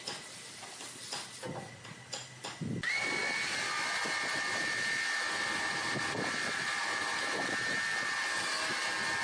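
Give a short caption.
Large band sawmill sawing through a giant log.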